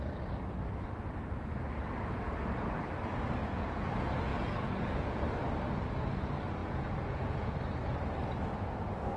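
Steady road traffic noise with no distinct events, swelling about halfway through as if a vehicle is passing, then easing off.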